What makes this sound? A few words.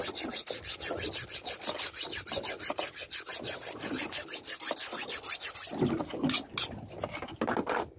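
knife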